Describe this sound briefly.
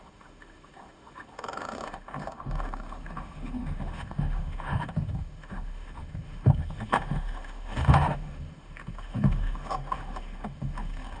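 Water splashing and lapping against a Laser sailing dinghy's hull as it sails, with wind rumbling on the microphone and occasional sharp knocks from the boat.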